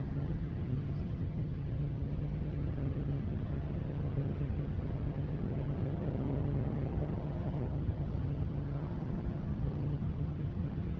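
Strong sea wind buffeting the microphone with a steady low rumble, over the wash of surf breaking on the beach.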